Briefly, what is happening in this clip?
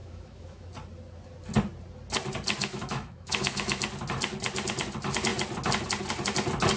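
1964 Hermes 3000 manual typewriter being typed on.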